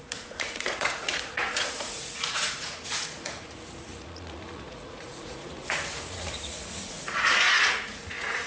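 Handling noises of a long plastic LED light tube being lifted and set down: a quick run of sharp clicks and knocks in the first two seconds, another click about six seconds in, and a short scraping rustle near eight seconds. A faint steady hum runs underneath.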